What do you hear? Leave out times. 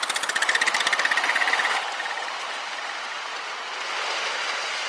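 Miniature live-steam locomotives on 5-inch gauge track running past with their trains: quick, even exhaust beats and wheels clicking along the rails.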